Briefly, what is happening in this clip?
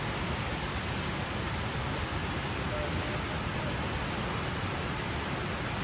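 Steady, even rush of the American Falls at Niagara Falls, a huge volume of water pouring over the brink and crashing onto the rocks below.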